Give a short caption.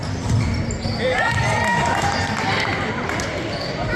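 A basketball bouncing on a hardwood gym floor during live play, with many voices of players and spectators calling and talking over one another, echoing in a large gym.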